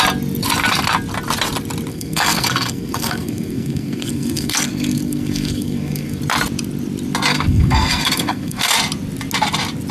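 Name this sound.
gas torch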